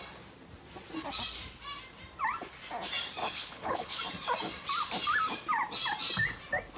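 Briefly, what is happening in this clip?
Newborn golden retriever puppies, eyes just beginning to open, squeaking and whimpering.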